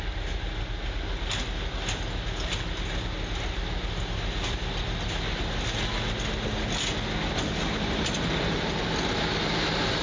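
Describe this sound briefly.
A diesel train running on the line, its low engine rumble growing steadily louder as it nears.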